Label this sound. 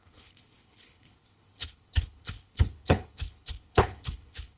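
cleaver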